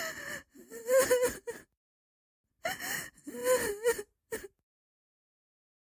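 A woman sobbing and wailing in a few high-pitched, breathy bursts with sliding pitch, falling silent a little under four and a half seconds in.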